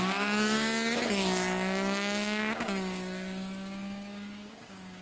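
Sport motorcycle engine accelerating hard from a drag-race launch, with two sharp breaks in the engine note at upshifts about one and three seconds in. The sound fades steadily as the bike pulls away down the strip.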